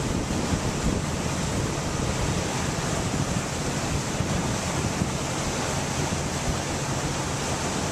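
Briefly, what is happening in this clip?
Steady rush of a motorboat's churning wake at towing speed, with wind buffeting the microphone and a low, even engine hum underneath.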